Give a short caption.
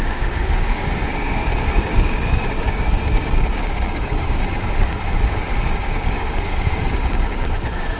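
Traxxas X-Maxx RC monster truck's electric brushless motor and drivetrain whining, the pitch rising and falling several times as it speeds up and slows, over a steady rumble and rattle of tyres and chassis on rough grass.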